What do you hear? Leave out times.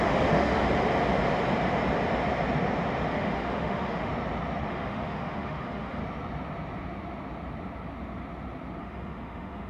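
A train passing on a far track under the station roof.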